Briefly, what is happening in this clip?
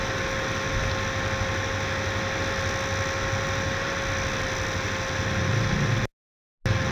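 Steady hiss and low hum of the recording's background noise.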